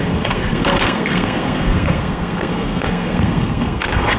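Inline skate wheels rolling on an asphalt rink, with scattered sharp clacks of hockey sticks, the loudest near the end.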